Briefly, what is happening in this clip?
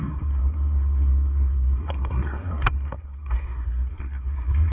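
Heavy wind buffeting and road rumble on a handlebar-mounted camera while riding a bike along a paved street, with frequent sharp clicks and rattles from the bike and mount over the road surface.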